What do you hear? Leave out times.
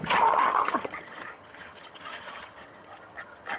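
A dog making sounds in rough play.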